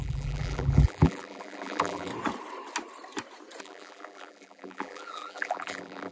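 Handling sounds in a fishing kayak while a hooked fish is played beside it. A low rumble cuts off about a second in with a loud knock, followed by scattered clicks and knocks against the hull and gear, and a brief wavering whistle near the end.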